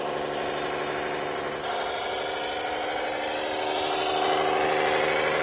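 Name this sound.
RC tractor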